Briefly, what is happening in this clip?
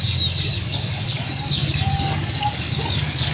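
Birds chirping steadily in quick, high chirps that fall in pitch, over a low steady hum.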